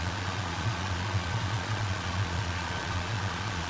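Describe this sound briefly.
A steady low mechanical hum.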